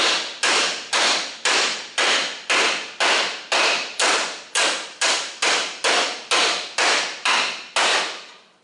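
Hammer blows on the steel front structure of a 1976 Mercedes unibody, about two a second, each one ringing and fading, with a short pause near the end. The metal is being knocked into line ahead of welding it back on.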